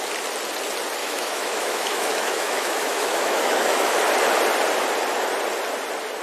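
A steady rush of water sound, an even hiss with no tones, swelling a little toward the middle and fading out at the end.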